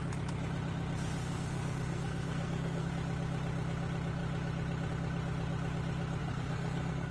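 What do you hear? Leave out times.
A vehicle engine held at a steady speed.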